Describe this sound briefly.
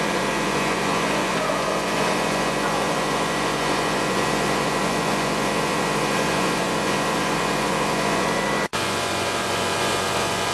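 Blown film plant running: a steady mechanical hum of motors and rollers with several constant tones over a noisy hiss.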